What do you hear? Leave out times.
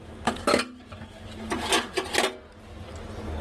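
A metal spoon scrapes and clinks against stainless steel pots as leftover meat curry is scraped out onto the layered biryani rice.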